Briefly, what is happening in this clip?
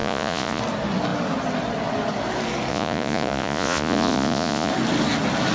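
Super late model stock cars' V8 engines running laps on a short oval, one car after another going past, each engine note dropping in pitch as it goes by.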